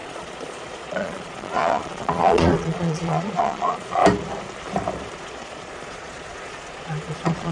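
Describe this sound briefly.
Pork pieces sizzling in a pan of tomato and spice gravy while being stirred.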